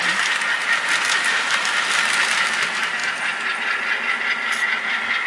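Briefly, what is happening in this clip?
Model train rolling along the layout track, with a steady high whine and the rattle of the cars' wheels on the rails.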